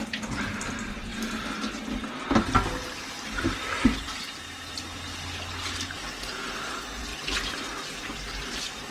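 Kitchen tap running into a stainless steel sink as hands are washed and a chopping board is rinsed under the stream, with a few short knocks about two and a half and three and a half seconds in.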